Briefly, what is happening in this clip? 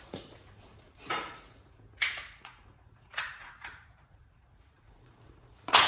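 Irregular sharp metal-on-metal knocks and clanks, some leaving a short ringing ping. There are scattered single strikes.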